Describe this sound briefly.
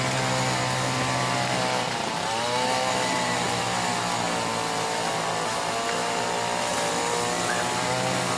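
A small engine running steadily, its pitch sagging and recovering a couple of times.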